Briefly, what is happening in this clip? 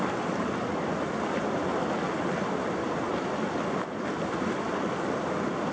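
River rapids rushing steadily: an even, unbroken noise of turbulent white water running over and around rocks and a log.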